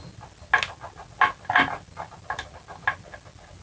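Light, irregular metallic clicks and ticks as a screw is turned in a wooden board with a multi-bit hand screwdriver, the three loudest within the first two seconds and fainter ticks after.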